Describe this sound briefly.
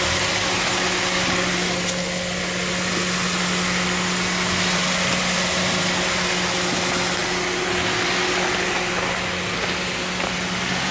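An off-road 4x4's engine running steadily at one pitch while crawling over rocky ground.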